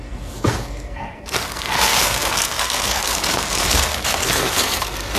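Crinkling and rustling as a packaged dress is handled: a single click about half a second in, then dense crinkling from about one and a half seconds in.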